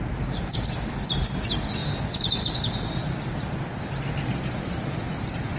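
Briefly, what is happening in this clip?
Small songbirds chirping in short, scattered calls.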